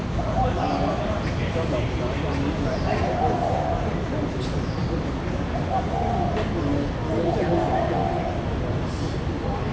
全安公園, 大安區, Taipei City - in the Park
in the Park, After a rain, Traffic Sound, birds sound, The elderly and children
Zoom H2n MS+ XY